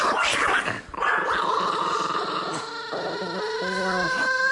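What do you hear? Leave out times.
A dog vocalising.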